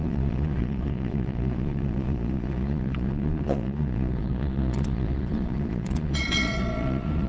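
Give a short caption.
Steady low rumble of cabin noise inside an Airbus A320-family jet airliner in flight, the engines and rushing airflow heard from a window seat.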